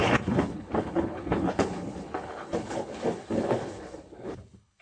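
Aluminium Gregor boat hull scraping and grinding across gravel as it is dragged away, stopping shortly before the end.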